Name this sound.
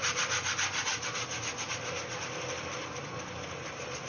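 grinder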